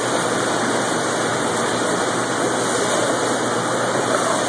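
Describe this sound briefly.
Steady machinery noise of a fish-processing plant, an even din with a faint hum, running without a break.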